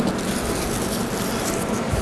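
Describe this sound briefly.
Plastic shrink wrap crinkling faintly as it is torn and pulled off a trading-card box.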